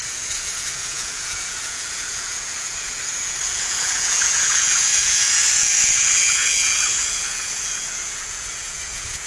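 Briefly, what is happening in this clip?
Battery-powered plastic toy train engines running along plastic track.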